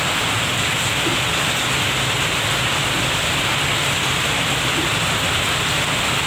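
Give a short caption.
Steady rain falling on a tropical garden's palms and foliage, an even continuous hiss.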